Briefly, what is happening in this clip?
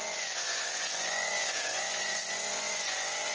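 Knockoff Honda GX50-style four-stroke engine on a kombi string trimmer running at high revs while the string head cuts weeds, its pitch rising and falling with the throttle, over a high whine.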